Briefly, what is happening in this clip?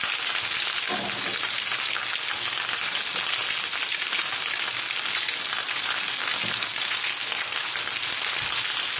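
Fish fillets frying skin side down in hot oil in a non-stick pan: a steady sizzle with fine crackling, the skin crisping.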